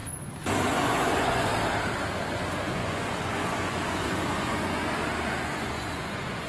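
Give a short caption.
Street traffic: cars passing on a village main street.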